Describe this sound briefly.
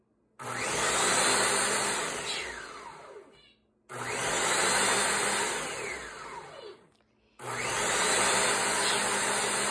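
Ninja countertop blender running an automatic program, puréeing boiled chickpeas, garlic, lemon and olive oil into hummus. After two sharp clicks.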